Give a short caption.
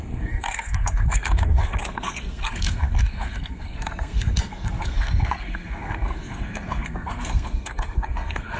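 A baby macaque chewing grapes with its mouth full.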